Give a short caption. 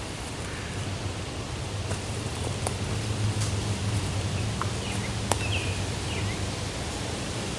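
Steady outdoor background hiss that grows slowly louder, with a few faint clicks and two brief high chirps.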